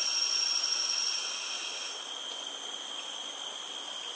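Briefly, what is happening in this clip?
Forest insect chorus.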